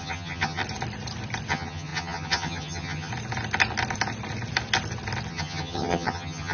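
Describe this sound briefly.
Handheld hair dryer running steadily, a motor hum under a wide rush of blowing air, as it is held over a long-haired cat.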